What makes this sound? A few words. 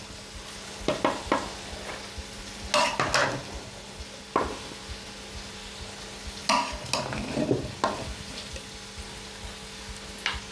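spoon and pot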